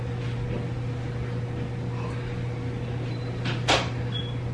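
A steady low hum, with a single sharp click about four seconds in.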